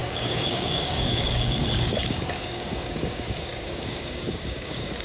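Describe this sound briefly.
A Buddy P40 being ridden along a paved road: steady road rumble with small rattles over the surface and a steady high whine.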